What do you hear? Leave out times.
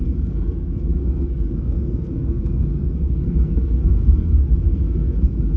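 Steady low cabin rumble inside a Boeing 737-800 taxiing after landing, from its engines and its wheels rolling on the ground.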